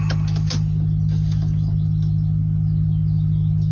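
A steady low mechanical hum with a fine regular pulse, and a couple of light clicks in the first second.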